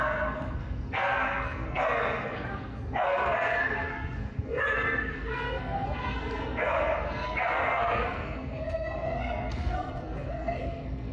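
A dog yipping and barking, about seven loud, high-pitched yips at uneven intervals, some close together in pairs.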